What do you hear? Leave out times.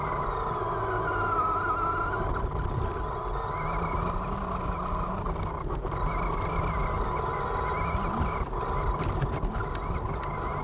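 Radio-controlled short-course truck driving over grass and dirt: a steady rumble of tyres and chassis, with a motor whine that rises and falls as the throttle changes, and a thin steady high tone throughout.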